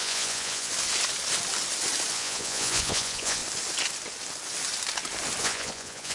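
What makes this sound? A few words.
grass rustling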